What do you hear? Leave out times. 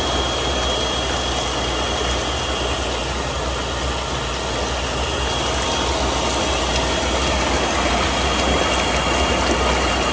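Inflatable hot tub with its bubble jets on.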